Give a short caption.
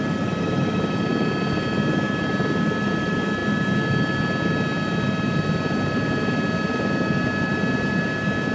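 Helicopter's turbine engine and rotor running steadily on the ground, heard from inside the cabin.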